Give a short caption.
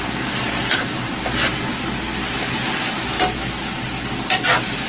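Sweet-spicy gangjeong sauce sizzling in a frying pan as battered fried smelt are stirred and tossed through it, a metal spoon clicking and scraping against the pan.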